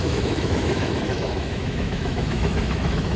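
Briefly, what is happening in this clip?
Florida East Coast Railway freight train's cars, mostly covered hoppers, rolling past: a steady, loud rumble and clatter of steel wheels on the rails.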